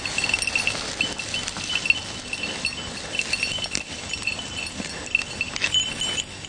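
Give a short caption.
A hunting dog's collar bell jingling in quick, uneven dings as the dog moves through reeds and brush.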